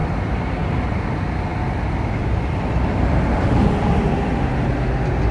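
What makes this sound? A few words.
tractor engine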